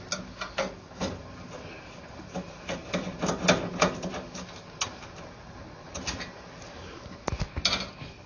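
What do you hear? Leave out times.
Screwdriver working screws out of the stainless-steel lower front panel of a Rancilio Classe 5 espresso machine: irregular sharp metallic clicks and taps of the tool against the screws and the panel.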